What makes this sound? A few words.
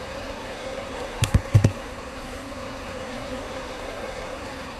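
mouse click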